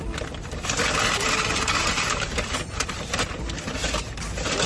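Brown paper fast-food bag rustling and crinkling as a hand digs around inside it, with irregular crackles.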